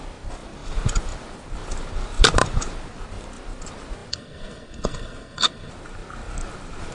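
Downhill mountain bike clicking and knocking over rough trail: scattered sharp clicks and rattles, loudest a quick double knock about two seconds in.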